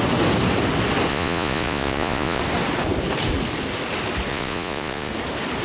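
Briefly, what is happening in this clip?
Sea waves washing ashore, with wind gusting on the microphone.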